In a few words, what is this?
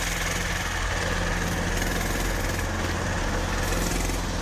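tractor engine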